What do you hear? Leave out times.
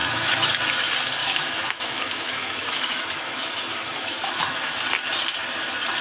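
Egg frying in hot oil in a wok: a steady, dense sizzle with scattered crackles, with a metal spatula now and then scraping against the wok.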